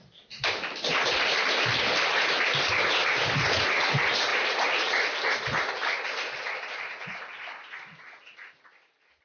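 An audience applauding. The clapping starts about a second in and dies away near the end.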